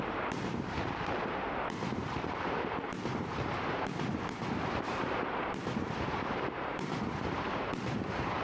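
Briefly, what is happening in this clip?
A 100-shot professional fireworks cake firing.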